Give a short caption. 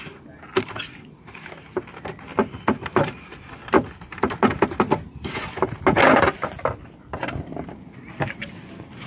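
Plastic clicks, knocks and scrapes as a Citroën C4 Picasso's rear light cluster is worked loose from its mounting clips by hand.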